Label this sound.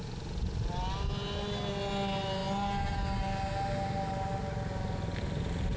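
motor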